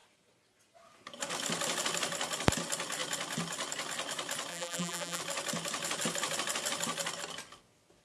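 Sewing machine stitching a curtain hem at a steady, rapid pace. It starts about a second in and stops near the end, with one sharp click about three seconds in.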